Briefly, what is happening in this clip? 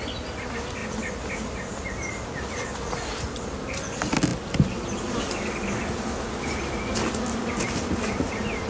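Honeybees buzzing around an opened hive, a steady even-pitched hum throughout. A few short knocks and a brief scrape sound through it as the wooden hive boxes are handled.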